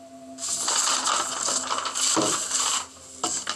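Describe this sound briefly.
A sheet of paper being handled and shifted over the painting: light scattered clicks.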